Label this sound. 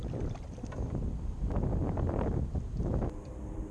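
wind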